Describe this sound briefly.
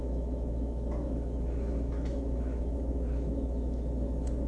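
Steady low drone of sustained, gong-like tones.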